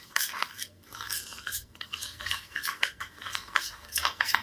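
Metal spoon scraping and clicking against a steel tumbler in quick, irregular strokes, several a second, as instant coffee, sugar and a little water are beaten by hand into a thick paste to make it fluffy.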